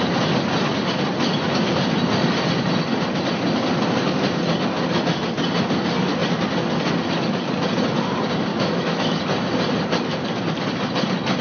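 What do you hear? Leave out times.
Rack-railway railcar running steadily over a cog-rail section: continuous rumble and rattle of the wheels and the cog wheel on the rack, with a faint steady whine and light clicks.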